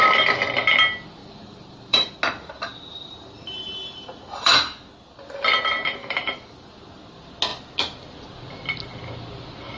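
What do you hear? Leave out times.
Crisp fried seedai balls tipped from a glass plate into a ceramic dish.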